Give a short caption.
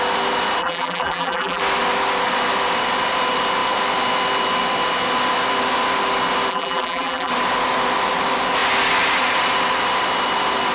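Automated steel-bar handling machinery running.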